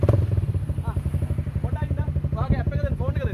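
Honda CRF250L single-cylinder dirt bike engine idling steadily, with even firing pulses.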